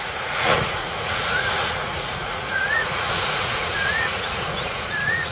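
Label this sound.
burning matches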